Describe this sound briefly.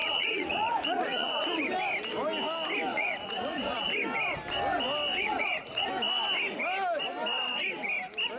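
A crowd of mikoshi bearers chanting and shouting together as they carry a heavy portable shrine, with a shrill whistle sounding over them in rapid repeated blasts.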